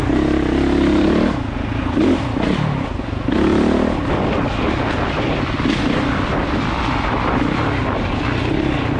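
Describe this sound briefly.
Off-road motorcycle engine heard from a helmet-mounted camera, revving up and down continuously as the rider works the throttle over rough trail.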